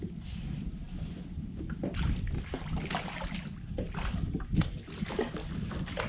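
Wind on the microphone and water slapping against a small boat's hull, with irregular knocks and splashes while a crappie is played and reeled in on a bent spinning rod.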